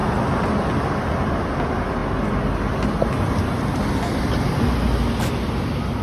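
Steady street traffic noise: a low rumble of cars on the road, with a faint engine hum swelling slightly near the end.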